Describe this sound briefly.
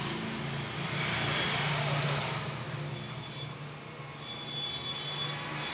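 A motor vehicle passing on the road.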